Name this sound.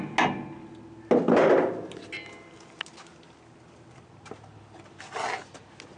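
hammer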